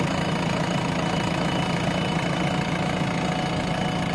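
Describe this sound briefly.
JCB 3DX backhoe loader's diesel engine running as the machine drives over a field.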